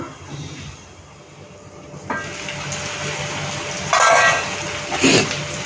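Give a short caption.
A steel slotted spatula knocking and scraping against a nonstick frying pan as onion-tomato masala is stirred, in scattered sharp clanks.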